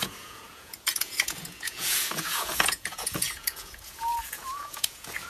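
Light metallic clicks and rattles from handling a cordless drill fitted with a hole saw bit, with a few short whistled notes near the end.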